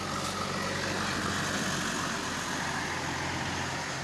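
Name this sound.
backhoe loader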